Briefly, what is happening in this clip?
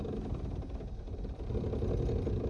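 Boat motor running steadily at speed, with a low rumble and a held engine tone.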